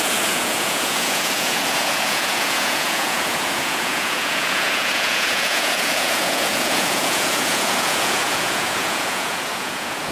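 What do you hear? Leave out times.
Surf breaking and washing up a gravel beach: a steady rush of waves that swells and eases as each set comes in.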